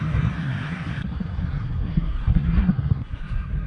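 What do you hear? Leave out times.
Wind buffeting the camera microphone over the rush of water along a trimaran's hulls under sail.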